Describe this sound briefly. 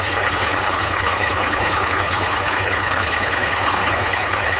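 Diesel generator engine of the E001 Shiki-shima cruise train idling steadily just after starting during its mode change, with a low rumble under a steady high whine.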